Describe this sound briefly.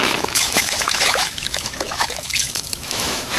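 Water and slush sloshing and trickling in a hole in the ice as a tip-up is handled, with scattered small clicks and rustles.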